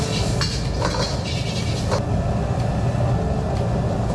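Gas wok burner running with a steady low rush. Metal clinks and scrapes of cooking in the wok come through the first two seconds or so, then stop.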